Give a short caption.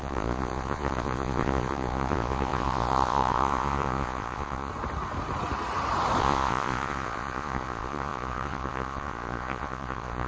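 Wind buffeting the microphone, with traffic on a motorway: about five vehicles pass, each a swell of tyre and engine noise that rises and fades.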